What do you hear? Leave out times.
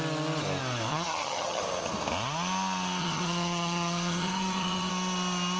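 Two gasoline chainsaws running at once while cutting through fallen tree trunks, each engine's pitch rising and falling repeatedly as it revs and loads up in the wood.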